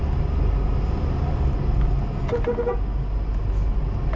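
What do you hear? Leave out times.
Mitsubishi Kuda's 1600 cc petrol engine, fed by a Toyota Kijang 7K carburettor, running steadily under way at about 2000 to 3000 rpm, heard from inside the cabin with road noise.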